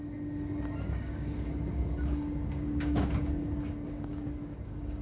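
A steady hum with a low rumble under it, and a single knock about three seconds in.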